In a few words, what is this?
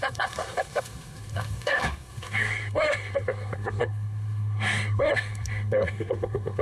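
human voice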